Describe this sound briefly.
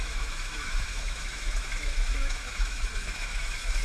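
Water sloshing and trickling as people swim through a slot-canyon pool, over a steady low rumble.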